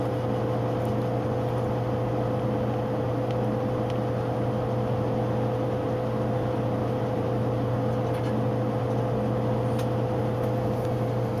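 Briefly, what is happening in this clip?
A steady mechanical hum holding several fixed pitches, at an unchanging level, with a few faint clicks.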